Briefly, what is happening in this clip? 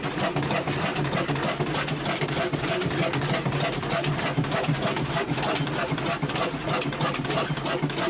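Old Ruston & Hornsby stationary diesel oil engine with a heavy flywheel, running steadily at idle with an even, rapid firing rhythm.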